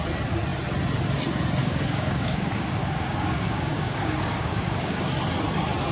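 Steady outdoor background rumble with no monkey calls, a few faint brief ticks about one and two and a half seconds in.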